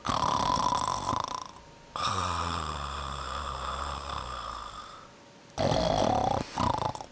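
A sleeping Pomeranian snoring, in a slow breathing rhythm: louder snorts about half a second in and again about six seconds in, with a longer, lower snore between them.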